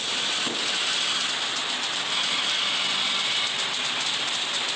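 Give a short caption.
Loud, steady noise of woodworking machinery running in a door and board factory, a dense whirring hiss with a faint low hum underneath.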